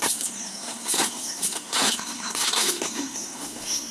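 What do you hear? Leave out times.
Knife cutting a whole pineapple in half, several short crunching strokes as the blade goes through the tough rind and fibrous flesh.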